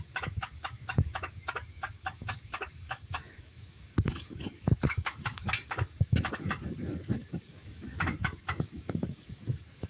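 A squirrel chattering: bouts of rapid, sharp clicking calls at about five a second, a long bout at first, then two shorter ones. A few low thumps are heard between them.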